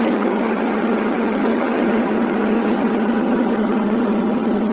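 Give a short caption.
Steady road and engine noise inside a moving truck's cab, starting abruptly.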